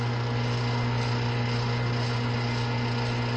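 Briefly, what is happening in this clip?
A faint, steady low electrical hum that does not change, with no other distinct sound.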